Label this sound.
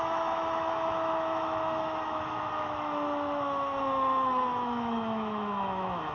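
commentator shout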